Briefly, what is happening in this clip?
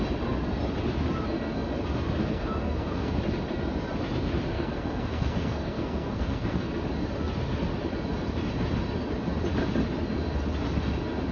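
Freight train cars rolling past.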